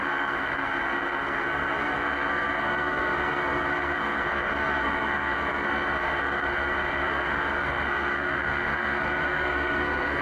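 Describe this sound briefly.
Paramotor engine and propeller running steadily in flight, a constant drone.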